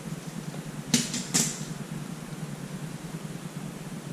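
Bicycle chain master link being worked apart by hand: two sharp clicks about one and a half seconds in, with a faint one between, over a steady low hum.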